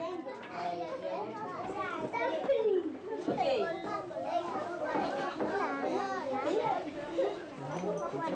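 Many children's voices talking and calling out at once, a steady overlapping classroom chatter with no single voice standing out.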